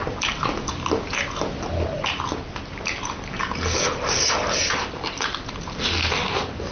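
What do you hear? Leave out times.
Close-miked chewing of a mouthful of bakso beef meatball in spicy broth, with many irregular sharp mouth clicks and smacks.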